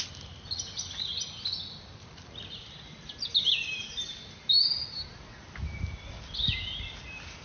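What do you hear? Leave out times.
Birds chirping and calling in short, quick sweeping phrases, heard on and off throughout, with a few sharp clicks and some dull low thumps.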